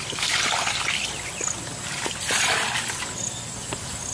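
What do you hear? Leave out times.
Footsteps wading through the shallow water and mud of a flooded rice paddy.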